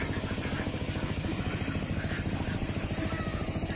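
A small engine running steadily at idle, a fast, even low pulse.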